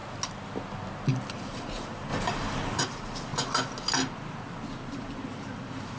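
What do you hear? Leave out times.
Teaspoon clinking against a china teacup: scattered light clicks at uneven intervals.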